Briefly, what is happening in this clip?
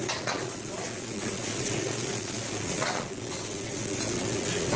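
Commercial wok ranges with their burners and extraction hood running steadily.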